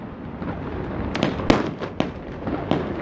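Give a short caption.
Aerial fireworks display.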